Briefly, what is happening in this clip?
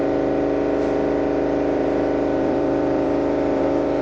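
Ford 351 Cleveland V8 running on an engine dyno, held at a steady speed of around 3,000 rpm with an even note.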